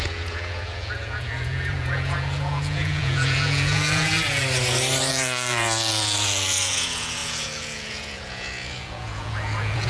Lillingstone Dayrell with Luffield Abbey, UK - british motorcycle grand prix 2013 ...
motogp warmup ... lavalier mics ...